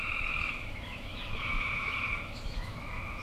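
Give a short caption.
Frogs calling in chorus.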